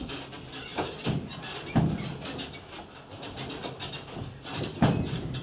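A thin foam mattress being rolled up and handled on the floor, with rustling of the fabric and several dull thumps as it is pushed and dropped, the heaviest about one and a half seconds in and again near the end.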